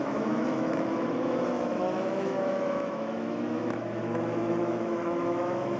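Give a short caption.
Several open-wheel single-seater racing cars driving past at speed, their engines revving high, rising and falling in pitch with gear changes as they accelerate and brake through the corners, the sounds of several cars overlapping, over a steady hiss from tyres on the wet track.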